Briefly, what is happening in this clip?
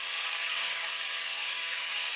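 Warco Super Mini Lathe running, its tool cutting a small recess into a turning piston blank: a steady machine whine with cutting hiss.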